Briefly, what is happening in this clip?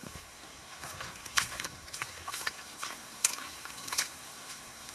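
Water splashing and trickling in a plastic basin as vegetables are washed by hand, with repeated small splashes and drips as dripping leaves are lifted out into a colander.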